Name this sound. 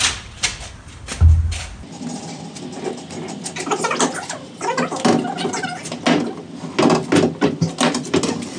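roof box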